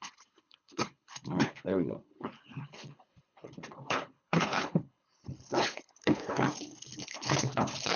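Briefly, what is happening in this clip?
Plastic wrap crinkling and a stack of rigid plastic top-loader card holders clattering as they are unwrapped and handled by hand.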